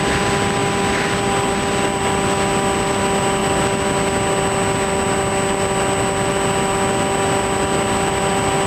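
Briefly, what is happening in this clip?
Small electric RC airplane's motor and propeller whining steadily, picked up by the onboard camera, with wind rushing over the microphone.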